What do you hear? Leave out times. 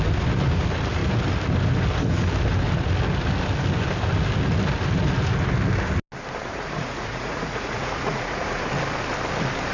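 Heavy rain heard from inside a car: a steady, even hiss of rain falling on the car and the ground.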